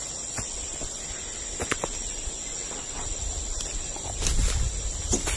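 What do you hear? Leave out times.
Steady high-pitched drone of tropical forest insects.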